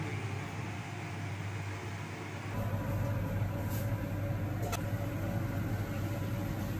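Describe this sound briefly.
Steady roar with a low hum from a falafel kitchen's frying station, with hot oil sizzling in a deep wok as falafel fry.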